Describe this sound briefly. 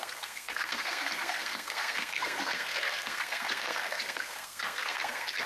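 River water splashing and churning continuously as two men wrestle waist-deep in it.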